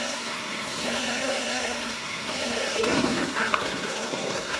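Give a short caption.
Cordless drill boring into a solid-wood chair leg, likely for a dowel. It gives a few short trigger bursts.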